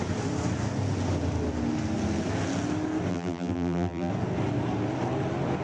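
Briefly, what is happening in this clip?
A pack of IMCA Modified dirt-track race cars at speed, their V8 engines overlapping and their pitches rising and falling as the drivers work the throttle through the turns and down the straights.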